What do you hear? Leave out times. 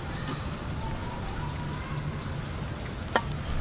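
Handling noise from a bamboo skewer being pushed through a whole raw plucked chicken on a metal tray.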